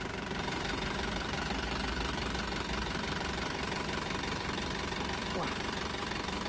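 Isuzu Elf NLR 55 BLX diesel engine idling steadily, heard close up in the open engine bay. The engine is hot, and the owner says it shows no blow-by and no oil seeping.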